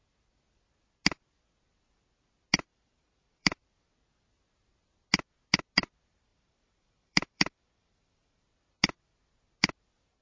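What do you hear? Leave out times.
Computer mouse clicks: about thirty short, sharp clicks at irregular intervals, some coming in quick pairs or threes, with dead silence between them.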